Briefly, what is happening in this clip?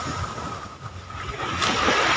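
Small waves breaking and washing up the shore in slow surges.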